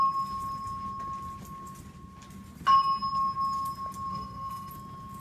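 Simplex 4100U fire alarm voice-system speaker sounding a chime tone twice, about three seconds apart, during a speaker test. Each is a clear ringing tone that starts sharply and fades slowly, and the second cuts off near the end.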